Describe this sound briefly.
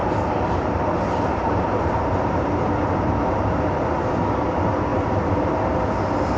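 Cabin noise inside an MTR M-Train electric multiple unit running at steady speed: a constant rumble with several steady humming tones.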